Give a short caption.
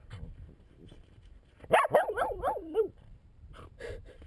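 A dog rolling on its back in snow, with faint scuffing and crunching.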